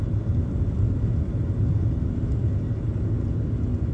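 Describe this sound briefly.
Boeing 737 jet engines at takeoff thrust, heard from inside the cabin over the wing.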